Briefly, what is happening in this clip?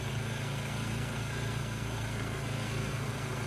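ATV engine running at a steady, even pitch, heard from on board the moving quad.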